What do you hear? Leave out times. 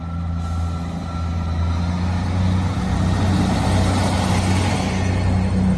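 Northern Class 158 diesel multiple unit running into the station close by on the platform line.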